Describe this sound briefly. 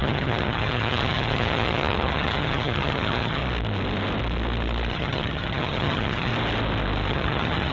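Motor and propeller of a radio-controlled model airplane heard from its onboard camera, a loud rushing of wind and prop wash over a low motor tone.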